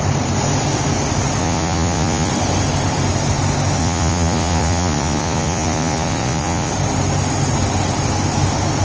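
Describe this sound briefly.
Steady hiss of a compressed-air paint spray gun, over the constant run of a spray booth's ventilation fans with a low, steady hum.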